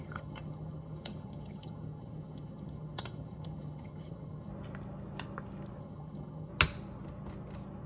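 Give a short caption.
Thick stew being stirred in a slow cooker's crock with a silicone spatula: soft squishing with small clicks, and two sharp knocks of the spatula against the pot, over a steady low hum.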